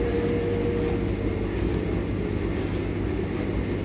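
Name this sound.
vegetable peeler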